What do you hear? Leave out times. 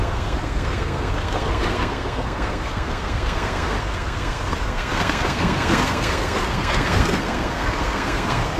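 Sea waves washing and breaking against shoreline rocks, with wind buffeting the microphone.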